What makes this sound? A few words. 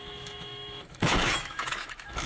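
car crash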